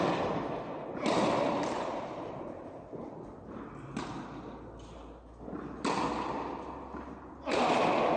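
Tennis ball being hit by rackets and bouncing on an indoor court: sharp pops, each ringing on in a long echo through the hall. Four loud hits, with a long quieter stretch between the second and third, and a couple of softer knocks in between.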